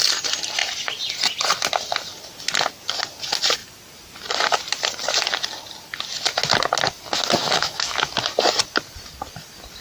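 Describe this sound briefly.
Paper flour bag being opened by hand, crinkling and tearing in irregular bursts of crackles.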